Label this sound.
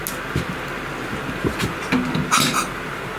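impact wrench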